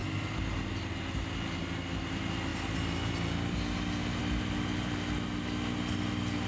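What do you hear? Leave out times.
Yamaha 9.9 hp tiller outboard motor pushing an inflatable boat under way.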